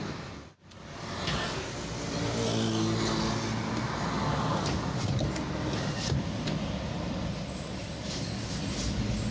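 Car and traffic noise heard from inside a stationary car: a steady hum of road sound, swelling as a vehicle passes about two and a half seconds in, with a few short sharp clicks and knocks a few seconds later.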